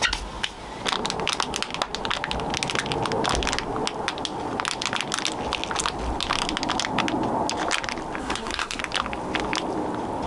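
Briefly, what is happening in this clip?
Thin plastic seedling cell tray crackling and clicking as Swiss chard seedlings and their soil plugs are squeezed and pulled out of the cells, with soil crunching under the fingers.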